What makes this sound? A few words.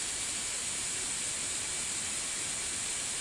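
heat gun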